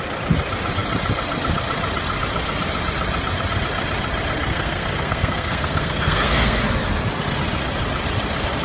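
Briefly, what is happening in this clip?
A taxi driving slowly in city traffic: a steady engine and road rumble, with a few louder swells of passing traffic.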